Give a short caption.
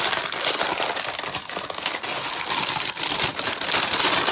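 A striped paper bag crinkling and rustling as it is handled, opened and unpacked by hand, with many small crackles.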